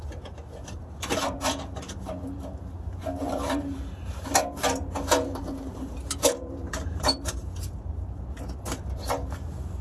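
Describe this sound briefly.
Hand tools clinking and tapping against metal under a car.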